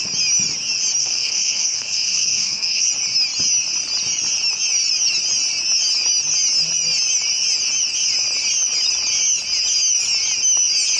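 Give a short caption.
A large flock of quail chicks peeping continuously, a dense chorus of countless overlapping high-pitched peeps.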